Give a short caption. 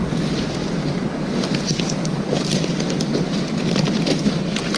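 A brook rushing steadily over rocks.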